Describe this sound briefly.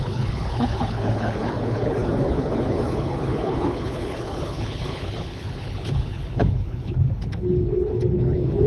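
Automatic car wash machinery heard from inside the car: spray and blowers rushing over the body over a steady low hum.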